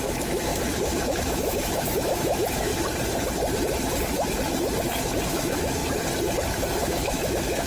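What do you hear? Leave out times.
Pot of chicken broth boiling, a dense steady bubbling and popping that cuts in suddenly.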